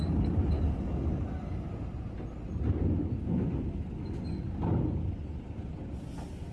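Diesel trucks driving across a ferry's steel grated loading ramp: engines running in a low rumble with the clatter of tyres over the steel plates, a few sharp knocks, and a short hiss about six seconds in.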